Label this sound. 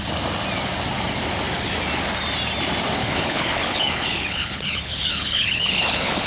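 waves and gulls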